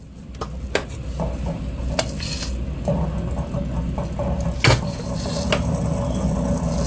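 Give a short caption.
Hot oil sizzling and being stirred in an earthenware pot.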